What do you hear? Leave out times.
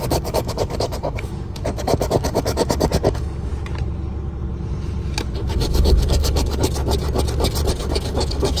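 A coin scratching the coating off a lottery scratch-off ticket in quick rapid strokes, in several bursts with short pauses between them. A steady low rumble sits underneath.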